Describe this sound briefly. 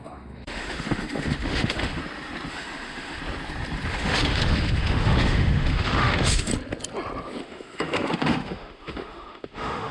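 Wind buffeting a helmet-mounted camera and a mountain bike's tyres running over dry dirt, growing to a loud rush on a fast descent.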